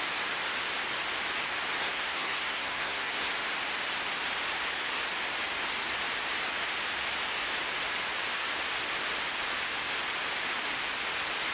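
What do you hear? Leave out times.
Heavy rain falling steadily on forest foliage and a paved path: an even, unbroken hiss.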